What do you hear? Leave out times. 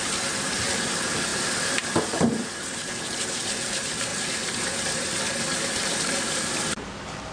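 Kitchen tap running hard into a stainless steel sink while something is rinsed under the stream.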